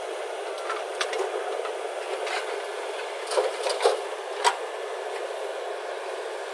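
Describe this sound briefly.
JCB 3DX backhoe loader running steadily, with a few sharp knocks.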